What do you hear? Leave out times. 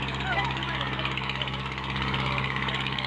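Farmtrac 6055 tractor's diesel engine running steadily under load as it pulls two harrows through tilled soil, with voices of the onlookers mixed in.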